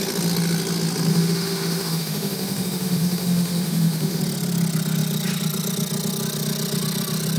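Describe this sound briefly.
Johnson TD-20 5 hp two-stroke twin outboard motor running.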